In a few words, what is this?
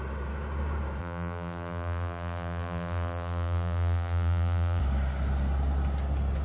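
diesel truck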